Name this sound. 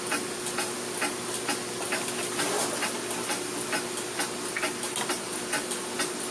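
ticking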